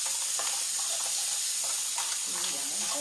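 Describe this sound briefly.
Mussels frying in a pan of oil and soffritto, a steady sizzle, with the shells clicking and knocking as tongs stir and turn them.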